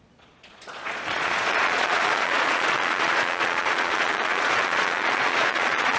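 Audience applauding: after a brief hush the clapping starts about a second in, swells within a second or so and then holds steady.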